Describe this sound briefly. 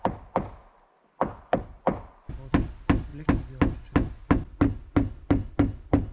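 Hammering.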